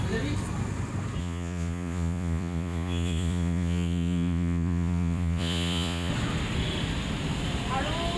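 Steady road traffic noise, a continuous low rumble of passing vehicles.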